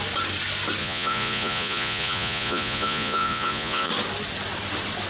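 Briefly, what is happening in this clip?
Chicken sizzling in hot oil in a wok while a metal spatula stirs it, scraping and clinking against the wok.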